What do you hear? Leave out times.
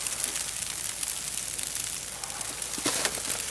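Footsteps crunching and squeaking through fresh snow lying on older frozen snow, in irregular groups of short crunches.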